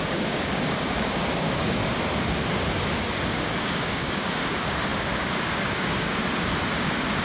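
Rough Black Sea surf breaking along the shore: a steady, even rushing noise.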